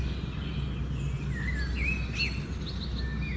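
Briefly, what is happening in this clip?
Small birds chirping in clusters of quick rising and falling calls, over a steady low hum.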